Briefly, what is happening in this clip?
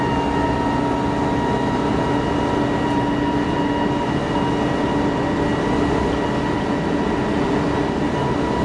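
Interior ride noise of a 1994 TMC RTS bus cruising at a steady speed: the Detroit Diesel Series 50 engine drones, with a steady high whine from the Allison transmission and driveline.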